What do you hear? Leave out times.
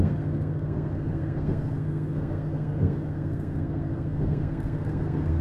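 JR East KiHa 110-series diesel railcar with its DMF14HZA engine running, heard from inside the car: a steady engine drone over the rumble of wheels on rail.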